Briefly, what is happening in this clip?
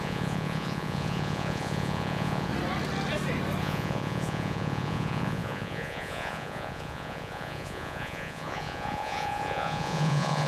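Street-class diesel pickup truck engine at a truck pull.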